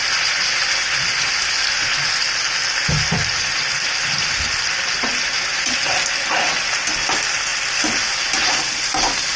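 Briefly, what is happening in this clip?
Chicken pieces with onion sizzling in a nonstick frying pan, with soy sauce and vinegar just added.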